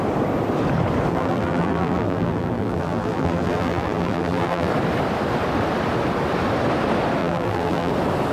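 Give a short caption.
Small surf breaking and washing up the sand at the water's edge, in a few surges.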